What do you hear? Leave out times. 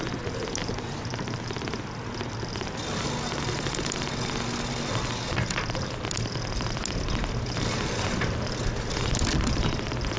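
A bicycle being ridden over paving stones, heard from a handlebar-mounted camera: steady rolling and rattling noise with a few sharp knocks.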